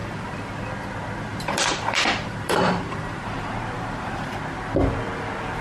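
A few sharp knocks of kitchen items being handled and set down, about one and a half to two and a half seconds in, then a single soft thud near the end as a peeled banana piece drops into a stainless steel mixing bowl.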